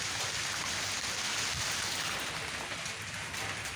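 Rain falling during a thunderstorm: a steady, even hiss with a few scattered drop ticks and no thunder.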